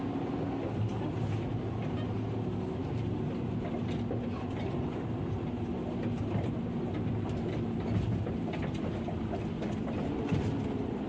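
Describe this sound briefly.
Mining dump truck's diesel engine running steadily, heard from inside the cab, with a constant rumble and rattling of the cab and body over a rough haul road. The engine's pitch shifts a few times as it changes speed.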